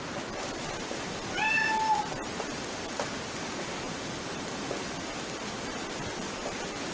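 A house cat meowing once, about one and a half seconds in: a short, level call from a cat wanting to be let into the room.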